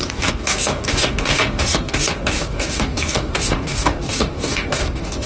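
A deck of playing cards being shuffled and handled by hand: a run of quick, uneven card flicks and snaps, several a second.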